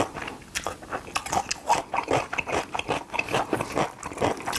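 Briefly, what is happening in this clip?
Close-miked eating of jjapaghetti black-bean sauce noodles: constant wet chewing and smacking.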